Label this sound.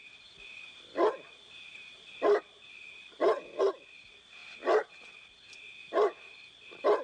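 dog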